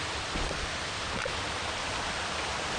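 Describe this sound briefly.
Steady rushing outdoor noise with scattered sharp clicks and a few dull knocks.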